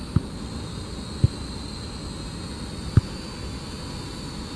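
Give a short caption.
Quadcopter drone flying overhead.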